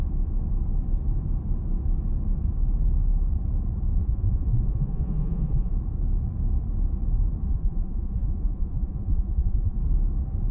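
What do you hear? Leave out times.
Steady low rumble of idling traffic, with a city transit bus idling right alongside.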